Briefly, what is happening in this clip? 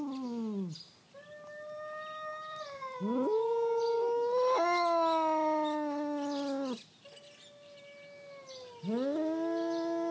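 Cats yowling at each other in a territorial standoff before a fight.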